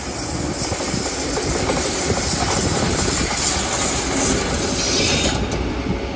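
Blue diesel shunting locomotive running light past the platform: a steady rumble of its engine together with its wheels on the rails.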